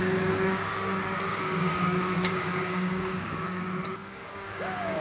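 Electric immersion (stick) blender running in a pot of pumpkin soup, a steady motor hum as it purées the soup; the hum dips briefly about three and a half seconds in.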